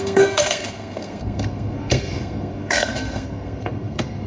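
Kitchen knife chopping the tips off small sea snail shells on a plastic cutting board: a handful of sharp, irregularly spaced knocks as the blade cracks through shell and hits the board. The tips are cut so the snails can be sucked out of the shell.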